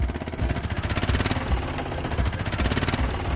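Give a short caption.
Rapid knocking of a small engine.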